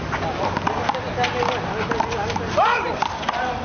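Rally in one-wall handball: repeated sharp slaps of the small rubber ball off bare hands and the concrete wall, at irregular intervals, mixed with short gliding squeaks and shouts from the players on the court.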